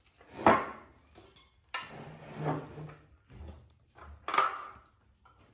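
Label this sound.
tableware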